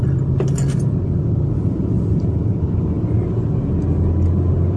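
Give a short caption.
Steady low engine and road rumble of a car driving, heard from inside the cabin.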